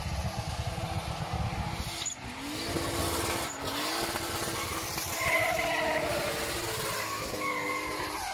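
Drift car's engine held at high revs, its pitch dipping and climbing again a couple of times, with tyres squealing through the middle of the slide; the sound fades near the end.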